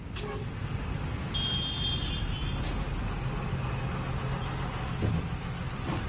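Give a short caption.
Diesel engine of a tipper dump truck running steadily while it tips soil from its raised bed, with occasional knocks.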